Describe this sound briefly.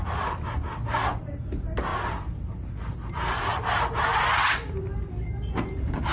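Plastic wallpaper smoother rubbing wallpaper against the wall in dry, scraping strokes. First comes a quick run of short strokes.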